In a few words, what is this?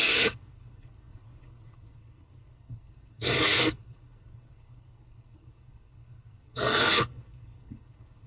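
barn owl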